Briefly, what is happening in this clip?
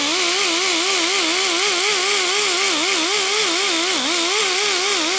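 Pneumatic die grinder with a maroon abrasive disc running at a steady whine while scuffing the surface of a G9 melamine glass-reinforced plastic sheet to give epoxy something to grip.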